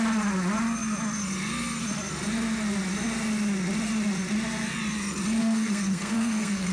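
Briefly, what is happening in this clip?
Concrete poker vibrator running with its flexible shaft pushed into fresh concrete to compact it.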